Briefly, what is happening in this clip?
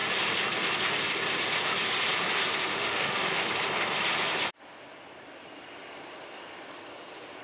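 CAT Lexion combine harvesting corn.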